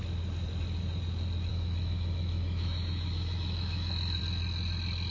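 Lobster boat's engine running at slow speed, a steady low drone with a thin high whine over it.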